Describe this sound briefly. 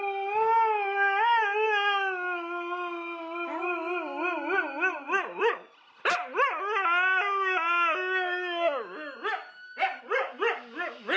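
Siberian husky howling.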